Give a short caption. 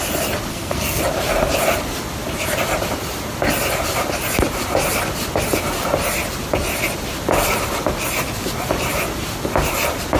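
Pencils scratching and tapping faintly on paper in a quick, irregular run of short strokes as small dots and circles are drawn.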